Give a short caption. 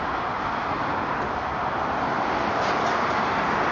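Lorries and cars passing on a motorway: a steady rush of tyre and engine noise.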